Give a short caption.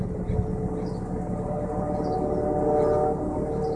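Exhaust of a BMW 328is's 2.8-litre inline-six, heard at the twin tips of an M3 rear muffler fed by a 328 midpipe. The engine runs steadily.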